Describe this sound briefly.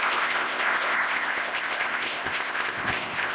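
A large audience of schoolchildren and adults applauding.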